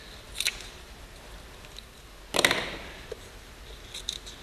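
Paper backing of a vinyl wrap decal being cut away: light clicks and handling, then one short, sharp crackle about two and a half seconds in.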